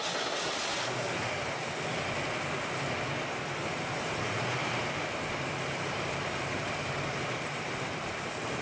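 1969 Camaro ZL1's 427 cu in all-aluminum V8, just started and running at a steady idle.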